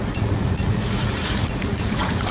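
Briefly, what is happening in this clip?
Fixed-spool fishing reel being wound, its mechanism giving runs of rapid ticking clicks that start and stop several times. A steady low hum sits underneath.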